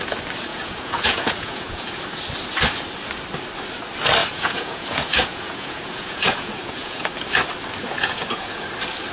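Shovel digging into soil and sod: irregular short scrapes and strikes of the blade going into the ground, about one every second or so.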